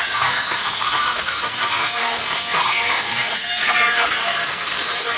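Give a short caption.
Corded oscillating multi-tool buzzing steadily as its round saw blade cuts through a copper pipe.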